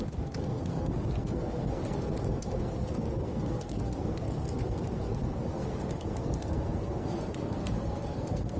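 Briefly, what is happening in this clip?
Wood fire crackling in a fireplace: many sharp pops and snaps, irregular, over a steady low rumble.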